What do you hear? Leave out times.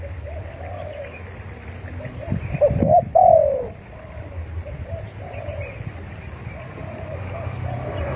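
Spotted dove (tekukur) cooing.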